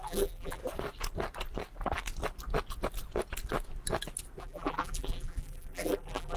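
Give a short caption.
Close-miked eating: biting and chewing, a dense irregular run of short clicks and smacks.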